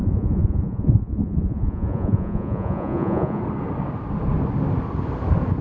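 Airbus A320 airliner's jet engines on landing approach, growing louder from about two seconds in as it passes close and breaking off at the end, under a steady gusting rumble of strong wind buffeting the microphone.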